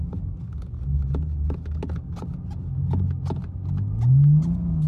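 BMW 4 Series coupe's N55 turbocharged straight-six heard from inside the cabin, a low drone that revs up and falls back near the end. Sharp ticks of ice hitting the car are scattered throughout.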